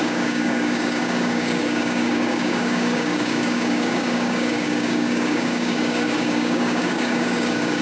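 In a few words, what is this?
lathe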